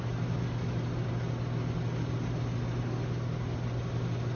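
Steady low mechanical hum of running machinery, with a constant low drone that does not change in pitch or loudness.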